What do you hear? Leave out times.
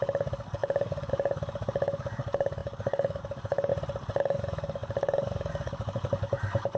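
Honda motorcycle engine running through its exhaust silencer, which has a tape-wrapped drink can wired over the outlet as a home-made add-on muffler.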